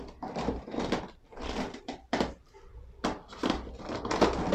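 Scattered small plastic knocks and clicks, about half a dozen, with faint rubbing between them, as a stand bracket is pushed into its snap-lock slot on the back of a plastic monitor housing.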